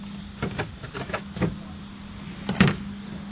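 Scissors snipping fiberglass cloth in a few short cuts, then a louder knock about two and a half seconds in, over a steady low hum.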